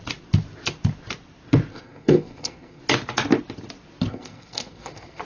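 Small VersaMark ink pad dabbed again and again onto a plastic stencil over a card tag: a string of light, irregular taps, about two or three a second, a couple of them louder about one and a half seconds in.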